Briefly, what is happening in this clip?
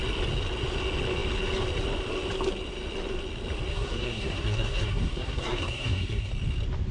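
Bicycle riding over a rough road: a steady low rumble of tyres and wind with a constant hum.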